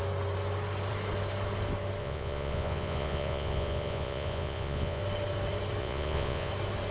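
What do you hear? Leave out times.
Heavy-equipment diesel engine running steadily at a low idle: a deep, constant hum with a few fainter tones above it that shift slightly in pitch now and then.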